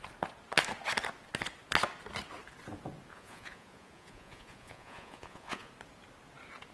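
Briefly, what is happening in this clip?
A deck of Lenormand cards being shuffled by hand.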